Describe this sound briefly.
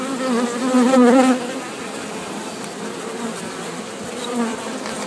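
Many honeybees buzzing steadily around an open bee package and hive.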